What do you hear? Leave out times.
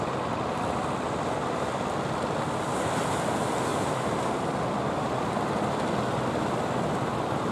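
Steady, even noise of surf and wind mixed with the engines of wooden fishing boats running through the inlet.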